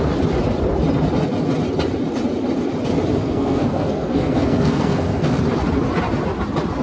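Small open rail car rolling along narrow-gauge track: a steady rumble of wheels on rail, with irregular clacks as the wheels cross rail joints. A loud clunk comes right at the start.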